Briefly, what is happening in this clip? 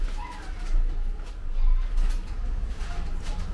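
Double-decker bus in motion.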